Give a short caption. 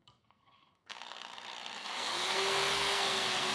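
Corded electric drill boring a pocket hole through a board held in a pocket-hole jig.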